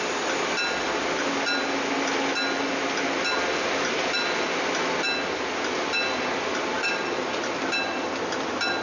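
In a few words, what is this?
passenger train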